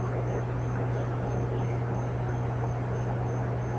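Steady low hum and hiss of a poor-quality microphone's background noise, with a faint high-pitched chirp repeating about three times a second.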